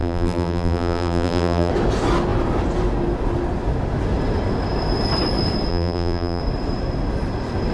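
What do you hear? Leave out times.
Loaded-length coal train of open-top hopper cars rolling past close by: a continuous rumble and clatter of steel wheels on rail.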